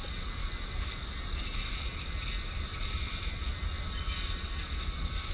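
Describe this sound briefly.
Steady high-pitched drone of buzzing insects over a low wind rumble.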